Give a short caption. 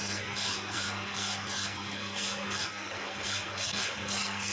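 A hand file pressed against a laminated wood cylinder spinning on a lathe, rasping in quick, evenly repeated strokes over the steady hum of the lathe's motor.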